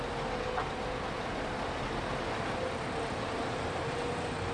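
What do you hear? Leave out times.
Crawler excavator's diesel engine running steadily under load as it digs and loads dirt, with a wavering whine over the engine noise and a few faint knocks.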